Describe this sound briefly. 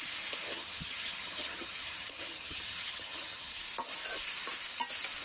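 Raw mango pieces frying in hot oil in a metal karahi, with a steady sizzle.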